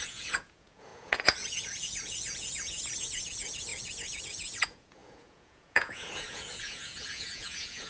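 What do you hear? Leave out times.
Precision ground sharpening stones rubbed back and forth over a mill-drill table, a steady high scraping hiss of stone on metal as they take the tops off raised dings.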